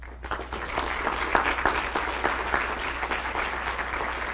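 A small audience applauding, breaking out a fraction of a second in and keeping up a dense, even patter of claps.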